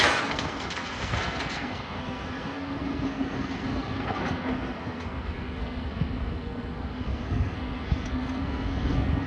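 Hyundai crawler excavator's diesel engine running under load with a steady hum, as it digs gravel and swings to load a dump truck. A clatter of gravel and stones comes at the very start and again near the end.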